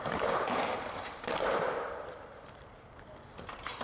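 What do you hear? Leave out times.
Skateboards rolling over stone paving tiles, with sharp clacks of boards popping, landing and trucks striking a ledge. The rolling comes in two longer runs, with quieter gaps between tricks.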